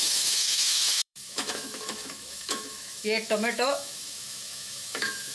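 Wet green masala paste of ginger, garlic, onion and coriander frying in hot oil in an aluminium pot: a loud sizzle for about a second and a half that breaks off suddenly. It is followed by a quieter, steady sizzle with light scraping as a wooden spoon stirs the paste.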